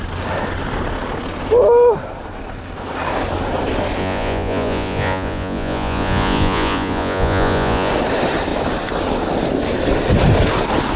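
Wind rushing over the camera microphone and mountain-bike tyres hissing over snow on a fast descent, with one brief loud squeal about one and a half seconds in.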